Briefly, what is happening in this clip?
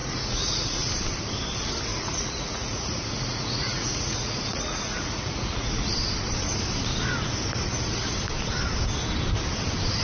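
Roosting flying foxes chattering: many short, high squeaks and squawks overlapping one another, with a few sharp clicks.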